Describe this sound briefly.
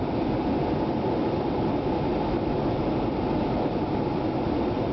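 The Cummins turbo-diesel inline-six of a 2011 Dodge Ram 3500 dually running steadily while the truck drives, heard from inside the cab, mixed with tyre noise on a snow-packed road.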